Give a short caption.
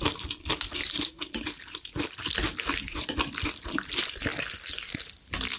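Close-miked eating of black bean ramyeon noodles and kimchi: wet chewing.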